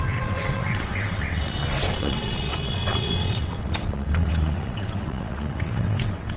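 Eating sounds: fingers tearing handmade roti and dipping it in egg curry, then chewing, with sharp clicks now and then. A steady low hum and a few faint high tones run underneath.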